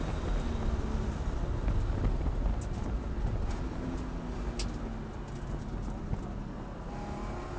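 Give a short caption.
Race car engine heard from inside the cabin, running hard at high revs through a lap.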